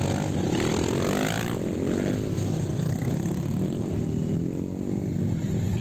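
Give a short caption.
Off-road trail motorcycle revving hard and passing by.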